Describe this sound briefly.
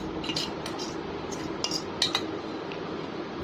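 Steel spoon scraping the hot tempering out of a small tadka pan, with a string of irregular sharp metal clinks over steady background noise.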